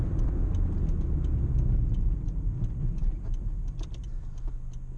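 Honda Civic's small four-cylinder engine running loud through a broken exhaust, heaviest for the first two seconds or so, then easing off and settling into a steady low hum near the end. A light regular ticking, about two to three a second, runs under it.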